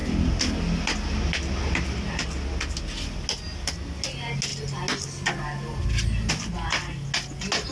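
Hands patting and slapping a mound of clay being shaped into an earthen cooking stove: a run of short, sharp taps about two a second, evenly spaced at first and more uneven in the second half, over a low steady hum.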